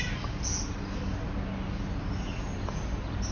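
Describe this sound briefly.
Spectacled flying foxes calling in a roosting colony.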